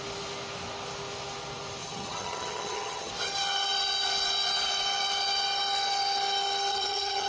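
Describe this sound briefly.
Two CNC router spindles whining steadily at speed.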